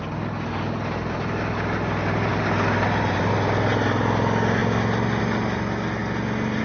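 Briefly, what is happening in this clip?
Engine of a side-by-side utility vehicle carrying a weed-spray rig, running steadily as it drives across the pasture spraying.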